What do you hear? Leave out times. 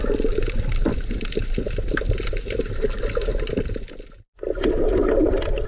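Water moving around a microphone held underwater, a muffled wash with many small clicks and crackles.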